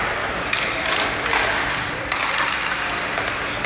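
Ice hockey play: skate blades scraping the ice, with a handful of sharp clacks of sticks and puck over the rink's steady background noise.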